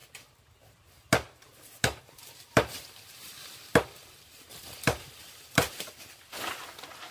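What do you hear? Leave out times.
Chopping with a blade: seven sharp strikes at uneven intervals.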